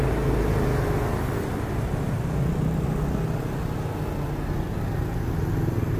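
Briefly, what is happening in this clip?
A motor vehicle engine running nearby as a steady low rumble.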